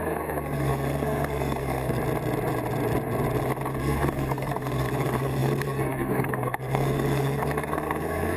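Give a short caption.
1979 Kawasaki Invader 440 snowmobile's two-stroke engine running under way. It holds a steady note, and its pitch rises and falls with the throttle a few times.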